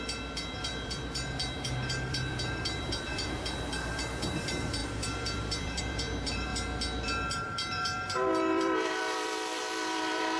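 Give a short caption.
Nickel Plate Road 765's steam whistle blowing two long chime blasts for a grade crossing.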